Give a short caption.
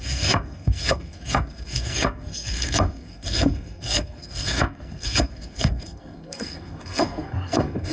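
Chef's knife shredding a red cabbage on a wooden cutting board.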